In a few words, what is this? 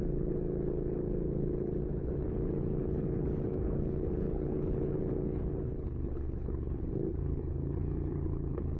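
motorcycle engine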